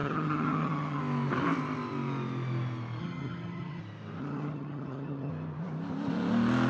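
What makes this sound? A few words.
race car engine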